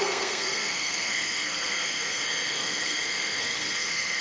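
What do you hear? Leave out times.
Proton 50 kg mass mixer's electric motor and drive running: a loud, steady mechanical whir with a strong high hiss.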